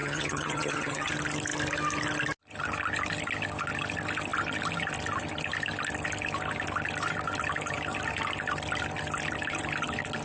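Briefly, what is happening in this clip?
Water trickling and splashing steadily from a spout into a fish tank.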